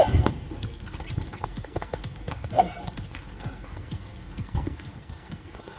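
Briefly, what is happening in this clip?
Horse's hooves on a wet sand arena at a canter: a quick, regular run of hoofbeats, with a few louder knocks.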